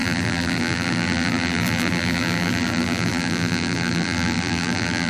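Steady machine hum with an even fan-like hiss, unchanging throughout, and one faint tick about one and a half seconds in.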